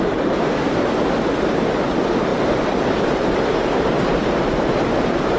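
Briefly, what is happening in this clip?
Steady rush of fast water in a river riffle, an even hiss and roar that does not change.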